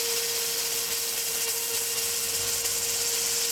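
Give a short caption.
DAMA HDC 1640 high-speed CNC drilling machine running, its spindle drilling holes in a metal plate under coolant spray: a steady whine over a high hiss.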